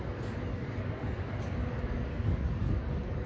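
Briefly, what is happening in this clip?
Steady low rumble of road traffic.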